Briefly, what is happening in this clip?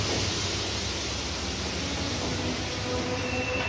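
Sri Lanka Railways Class S8 diesel multiple unit running into the station close by, with a steady low diesel drone and rail noise.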